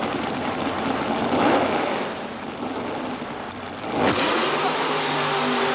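Nitrous-injected 454 cubic inch Chevy V8 of a mud-bogging Jeep CJ5 running hard through the mud pit, with a sudden loud bang about four seconds in, after which the engine runs on at a steady pitch.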